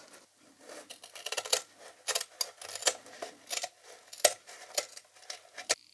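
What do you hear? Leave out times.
Scissors snipping through a thick coco coir fibre liner in irregular cuts, with the coarse fibres rustling and scratching as the pieces are handled and pressed onto the roof.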